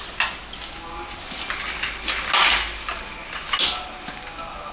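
A few sharp clicks and knocks as a baby in a plastic walker handles a plastic vegetable rack: three separate knocks, the loudest about halfway through.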